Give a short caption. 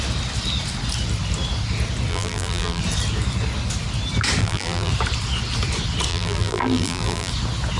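Dogs eating: faint chewing and mouth sounds made up of scattered small clicks.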